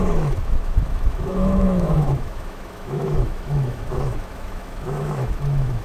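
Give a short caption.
Male lion's territorial roar: about six long roars that rise and fall.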